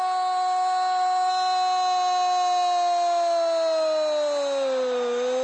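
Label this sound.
commentator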